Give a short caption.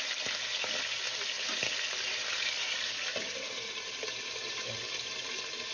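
Tuna pieces frying in hot oil in a pan, a steady spattering sizzle, with a few short knocks as the pieces are turned with tongs.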